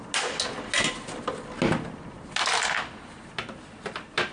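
A series of sharp clicks and knocks from hard plastic wall track being handled and test-fitted, with a quick rattling run of clicks about two and a half seconds in and lighter taps near the end.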